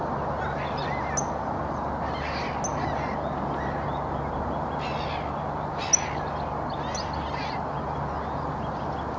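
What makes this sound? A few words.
bird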